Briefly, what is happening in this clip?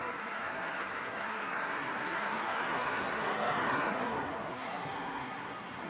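Steady road traffic noise.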